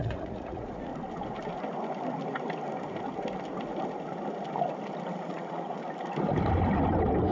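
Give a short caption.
Muffled underwater ambience picked up by a camera in an underwater housing: a steady low rumble of water noise.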